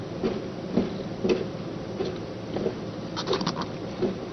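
A car's turn-signal indicator ticking inside the cabin, a faint, regular tick roughly every half second, with a brief rustle of sharper clicks about three and a half seconds in.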